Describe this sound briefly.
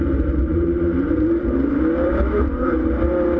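Lamborghini Gallardo Super Trofeo race car's V10 engine heard from inside the cockpit, running at low revs.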